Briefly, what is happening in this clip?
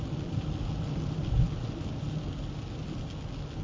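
Steady low road rumble of a Dacia Duster 1.3 TCe 4x4 driving at speed, tyre and engine noise with a few short low thumps along the way.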